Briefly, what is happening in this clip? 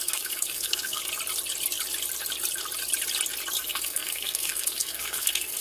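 Steady trickling and splashing of aquarium water, a continuous fine crackling hiss with no pauses.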